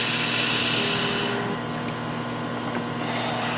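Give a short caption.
Sand pouring through a plastic funnel into a split mold.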